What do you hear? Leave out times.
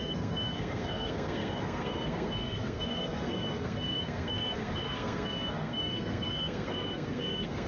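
A standard-gauge freight train passing close by.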